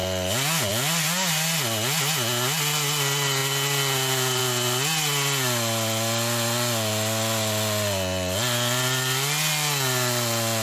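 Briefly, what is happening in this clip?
McCulloch CS50S two-stroke chainsaw cutting through a log at full throttle, its pitch dipping and rising as the chain bogs under load.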